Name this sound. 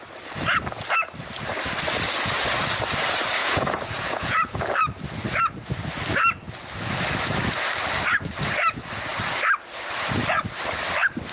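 dog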